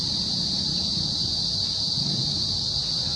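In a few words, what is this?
insects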